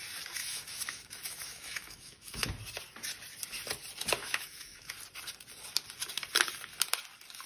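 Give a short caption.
Clear sticky tape pulled off its roll in about four short, loud rips, with faint clicks before them. Later comes steady rustling and crinkling of paper being handled and wrapped.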